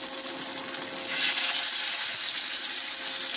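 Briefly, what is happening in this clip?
Masala-coated whole fish shallow-frying in a little hot oil on a tawa.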